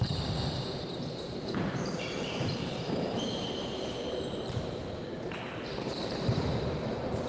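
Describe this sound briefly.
Futsal play on an indoor court: players' shoes squeaking on the floor in short high chirps, with the ball being kicked and bouncing now and then, all echoing in a large sports hall.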